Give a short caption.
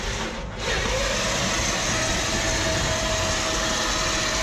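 Electric-converted MTD Yard Machine lawn tractor driving forward: its 24-volt winch motor, run through a speed controller, gives a steady whine over a steady rushing noise of the tyres rolling on gravel.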